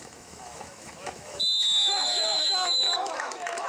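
A whistle blown in one long blast of about a second and a half, starting partway in, stopping the football play. Players' shouts run around it.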